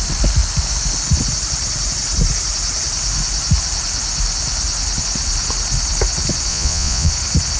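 A steady high-pitched chorus of summer insects, with a scatter of short, soft low thumps and knocks.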